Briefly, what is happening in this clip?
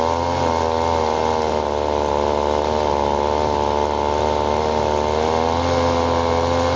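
Handheld gasoline brush cutter (grass cutter) running at high speed while cutting thick, tall grass. Its engine note rises and falls as the load changes.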